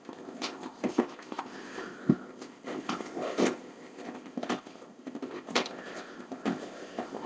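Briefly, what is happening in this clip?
Cardboard packaging being handled and opened: box flaps lifted and an inner cardboard box slid and lifted out, with irregular rustles, scrapes and light knocks.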